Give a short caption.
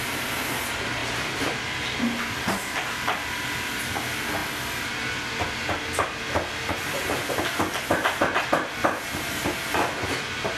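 Hands handling and pressing leather and rubber patch pieces onto a worn boot insole: soft scuffs and small taps over a steady hiss.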